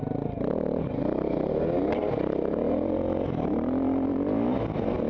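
Dirt bike engine revving hard under load, its pitch climbing and falling several times as the bike accelerates along the track.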